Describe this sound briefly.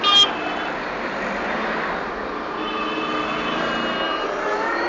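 Busy street traffic: engines and tyres running, with car and motorbike horns honking several times.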